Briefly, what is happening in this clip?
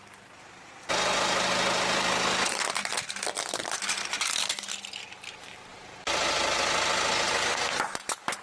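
Car tyre rolling over and crushing plastic toys: plastic cracks and snaps several times over the car's steady engine idle, across a series of separate takes.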